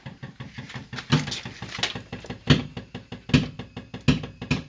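Fuel pump running with a rapid, even pulsing of about six beats a second, with louder knocks about once a second over it.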